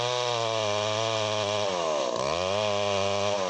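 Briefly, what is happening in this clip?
Two-stroke chainsaw cutting through a felled log.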